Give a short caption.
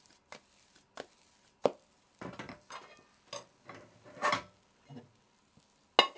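Irregular knocks and taps of a Teflon-coated frying pan being handled and jolted over a gas burner while an omelette is rolled and flipped, a few knocks much louder than the rest.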